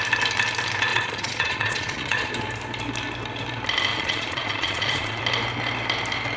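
Many glass marbles rolling along grooved wooden marble-run tracks: a continuous rolling rattle with many small clicks and clinks.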